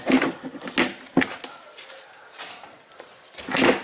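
Hard plastic clicks and knocks from a Ford Focus Mk3 air filter cover being handled and seated on its housing: several sharp clicks in the first second and a half, then a louder clatter near the end.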